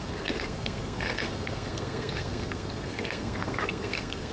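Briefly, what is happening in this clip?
Close-miked eating sounds of someone chewing a mouthful of soft, warm cookie pizza topped with chocolate spread and peanut M&Ms: quiet, irregular wet smacks and clicks.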